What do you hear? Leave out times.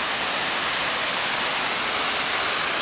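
Helmcken Falls, the plunge waterfall on the Murtle River, making a steady rush of falling water.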